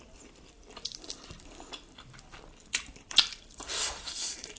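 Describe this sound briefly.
Close-miked eating: a person chewing, biting and smacking while tearing the meat of a cooked chicken leg apart by hand, in many irregular wet clicks.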